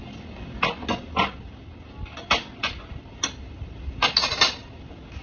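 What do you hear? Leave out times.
Metal spoon clinking against ceramic bowls and plates: a string of short, light clinks.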